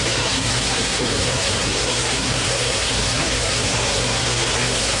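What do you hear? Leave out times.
Sliced onion, carrot, bell pepper and cabbage sizzling steadily in oil in a nonstick frying pan, an even frying hiss.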